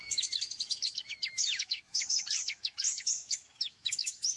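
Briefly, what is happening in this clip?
Small-bird lure recording.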